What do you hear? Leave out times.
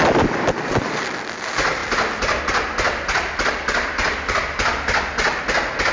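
Fireworks display.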